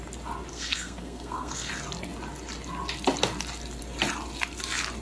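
Silicone spatula stirring glutinous rice flour and coconut cream in a glass bowl: irregular wet swishing scrapes, with a few sharp taps of the spatula against the glass around the middle.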